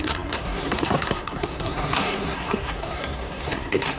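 Close-up eating sounds of dahi fuchka: crisp puri shells crunching and being chewed, with spoons scraping and clicking on foil plates, in a rapid, irregular run of small cracks and clicks.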